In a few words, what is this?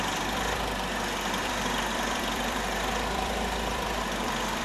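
machine hum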